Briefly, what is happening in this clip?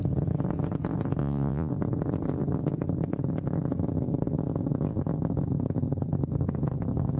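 Engine noise of the Delta IV Heavy's three RS-68 rocket engines climbing after liftoff: a steady, dense rumble.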